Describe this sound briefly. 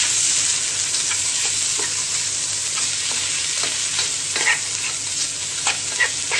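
Shredded vegetables and scrambled egg sizzling in a frying pan while a spatula stirs them, with a steady hiss and scattered clicks and scrapes of the spatula against the pan.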